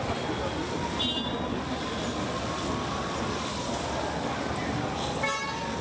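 Steady outdoor hubbub of voices and traffic, with two brief horn-like toots, one about a second in and one near the end.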